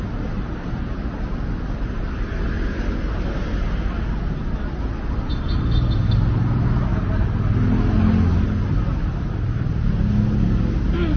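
City street traffic noise: a steady wash of cars running past, with a deeper engine rumble building in the second half.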